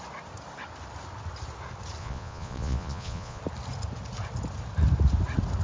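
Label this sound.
footsteps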